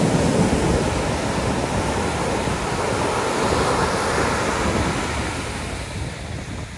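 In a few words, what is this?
ocean waves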